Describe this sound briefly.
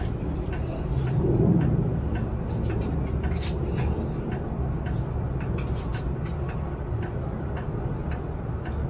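Steady low background rumble with scattered light clicks and ticks at irregular intervals.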